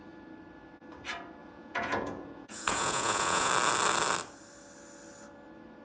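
A MIG welder laying a single tack weld: a loud, even crackling hiss about three seconds in that lasts about a second and a half, then stops suddenly. A few short knocks and handling sounds come just before it.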